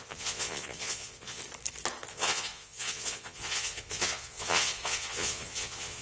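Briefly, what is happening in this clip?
Picsil magnesium chalk blocks being crushed and crumbled between the fingers: a dense, continuous crunching and crackling of brittle chalk breaking into pieces and powder.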